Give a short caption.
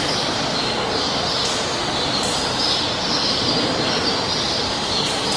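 Outdoor zoo ambience.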